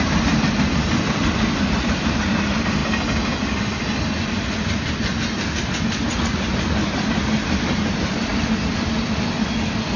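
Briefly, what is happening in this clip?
Freight train cars rolling past on the near track.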